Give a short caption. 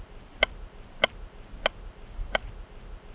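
Kitchen knife slicing a small pickled cucumber on a wooden cutting board.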